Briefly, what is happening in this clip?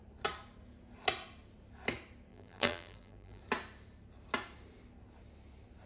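A metal fork clinking as its tines press down and crimp the edge of a pastry pie lid.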